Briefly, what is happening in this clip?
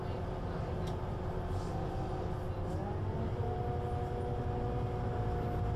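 Scania CK280UB city bus (Citywide LE) with its 9-litre five-cylinder diesel running under way: a steady low rumble with a few steady whining tones.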